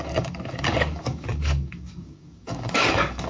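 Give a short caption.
Cardboard model-bus box being opened and its packing handled: a series of rustles and scrapes.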